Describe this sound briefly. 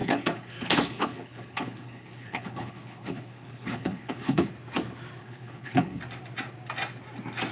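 Irregular metallic clicks and clunks of a hand tool at work inside a pickup's door shell as the last 10 mm bolt of the door handle is loosened, over a steady low hum.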